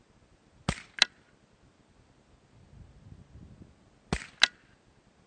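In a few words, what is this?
rifle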